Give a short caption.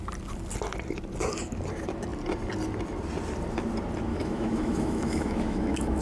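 Close-up biting and chewing of a double bacon cheeseburger, with scattered small mouth clicks.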